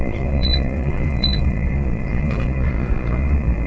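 Two short high beeps, about half a second apart near the start, from a Lowrance Elite FS9 chartplotter's key presses as the radar is switched out of standby, over a steady background hum.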